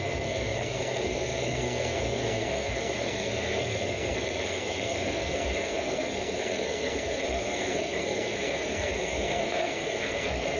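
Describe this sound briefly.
Steady rush of a gas wok burner's flame running at full blast, with hot oil bubbling and sizzling in the wok as food deep-fries.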